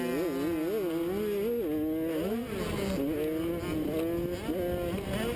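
Two-stroke Kawasaki KX85 motocross engine at race speed, its pitch dipping and climbing again several times as the throttle is worked and gears change, then holding high near the end.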